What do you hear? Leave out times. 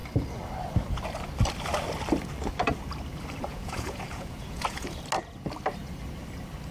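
Scattered knocks and thumps of handling gear on a bass boat as a landing net is grabbed and swung over the side to net a hooked fish.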